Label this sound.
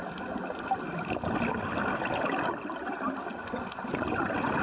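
scuba bubbles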